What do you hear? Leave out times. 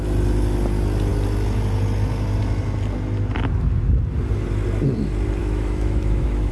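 Motor vehicle engine running steadily, a low rumble with an even hum.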